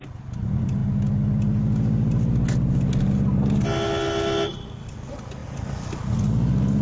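A car engine accelerates, its pitch rising slowly. About three and a half seconds in, a car horn sounds once for nearly a second. Near the end the engine rises again.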